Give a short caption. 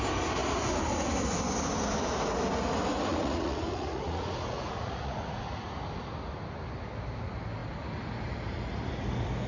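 Southwest Airlines Boeing 737-700 jet, with CFM56 turbofan engines, passing low overhead.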